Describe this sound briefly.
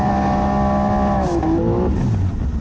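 Can-Am Maverick X3's turbocharged three-cylinder engine heard from inside the cockpit.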